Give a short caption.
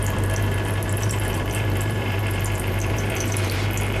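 Small copper tabletop fountain running: thin streams of water trickling and splashing into its basin, over a steady low hum from the fountain's small pump, with a few brief ticks of drips here and there.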